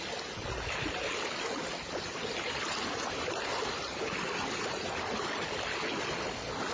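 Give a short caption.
Floodwater rushing and swirling along a flooded street, a steady wash of water noise, with gusts of wind buffeting the microphone.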